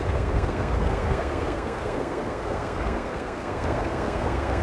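Shallow river running over stones: a steady rush of flowing water.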